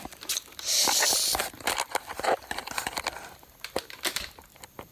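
Handling noise: scattered clicks and knocks of plastic blasters and the phone being moved about, with a brief rustling rush about a second in.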